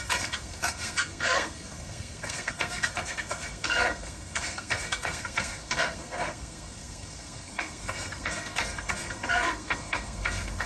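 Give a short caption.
Kitchen knife tapping and cutting through cherry tomatoes on a plastic chopping board, in irregular runs of quick taps.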